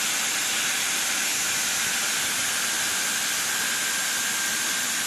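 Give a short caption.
Sawmill log band saw (headrig) running and sawing through a log: a loud, steady mechanical hiss with a high steady whine.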